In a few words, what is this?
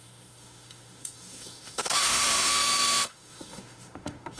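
air ratchet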